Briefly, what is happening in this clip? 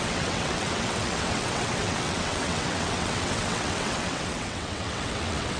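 Steady rush of a mountain stream pouring over rock ledges in small cascades, with two brief dips in level.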